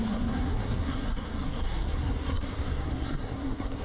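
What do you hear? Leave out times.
BMW R 1250 GS HP's boxer-twin engine running under way, heard from the bike itself, over wind noise.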